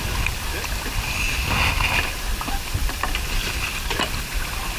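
Steady low rumble of wind and water around a boat at sea, with a few scattered light clicks and knocks.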